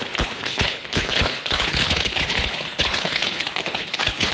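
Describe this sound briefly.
Firecrackers going off on the ground in a rapid, continuous barrage of sharp bangs and cracks, with a few brief pauses.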